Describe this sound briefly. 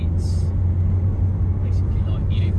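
Cabin noise of a Citroen Dispatch 1.6 BlueHDi diesel van on the move, a steady low engine and road rumble.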